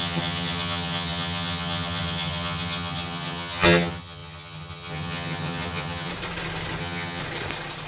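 Robur truck's air-cooled four-cylinder engine idling steadily, with the cab door slammed shut once about three and a half seconds in.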